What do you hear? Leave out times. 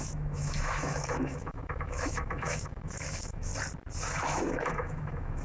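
Silicone spatula stirring shredded chicken filling in a pot: faint, irregular scrapes and squishes of the spatula through the food and against the pot.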